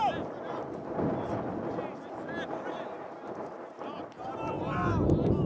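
Distant shouts and calls from rugby players on an open pitch. Wind rumbles on the microphone, growing louder near the end.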